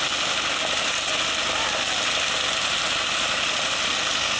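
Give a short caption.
Vehicle engine held at high revs through a long, steady burnout, the rear tyres spinning and screeching against the pavement.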